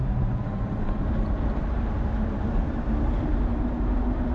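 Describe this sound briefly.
Wind and road rumble on the microphone of a moving bicycle-mounted GoPro, steady throughout.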